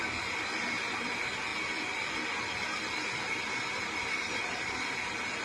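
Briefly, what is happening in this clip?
Handheld butane-canister torch flame hissing steadily as it heats a copper tube joint on a refrigerator compressor for brazing.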